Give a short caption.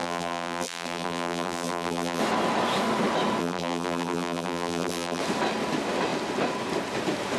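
Express train behind an electric locomotive rolling past a platform in a heavy downpour: steady rain hiss.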